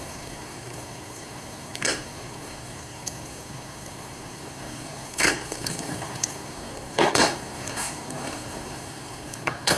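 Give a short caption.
Metal tweezers and copper wire clinking against a small glass beaker as copper pieces are set into hot sodium hydroxide solution over zinc granules.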